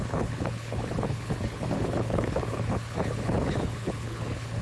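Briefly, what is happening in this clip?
A vehicle driving along with its engine running as a steady low hum, and wind buffeting the microphone in irregular gusts.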